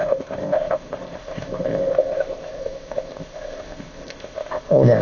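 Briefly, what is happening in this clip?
Muffled underwater sound of river water heard from below the surface.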